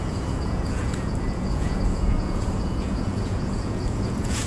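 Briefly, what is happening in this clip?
Insects chirring steadily in the surrounding forest: a fast, pulsing, high-pitched trill that runs on without a break.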